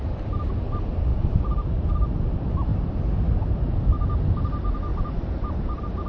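Short beeps at one high pitch from a Minelab Manticore metal detector, in scattered groups, as it sounds off on a buried target. Under them runs a steady low rumble of wind on the microphone and surf.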